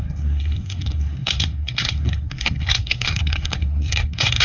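Quick, irregular plastic clicks and snaps from a Tombow Mono adhesive runner being handled as its refill cartridge is swapped, starting about one and a half seconds in, over a low steady hum.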